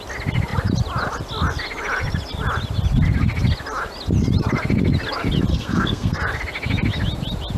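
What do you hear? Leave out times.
Birds calling over a wetland.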